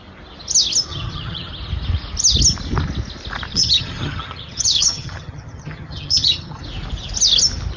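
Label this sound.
bird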